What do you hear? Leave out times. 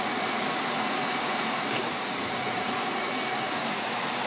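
Shop vac motor running steadily, a continuous rushing noise with a steady whine in it. A few sharp clicks stand out over it.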